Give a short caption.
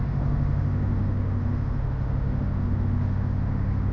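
Narrowboat engine running steadily with a low, even chug, echoing inside the brick tunnel.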